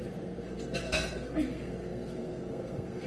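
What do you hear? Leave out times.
A few light clinks and taps of kitchen utensils and dishes on a counter, spread out and faint.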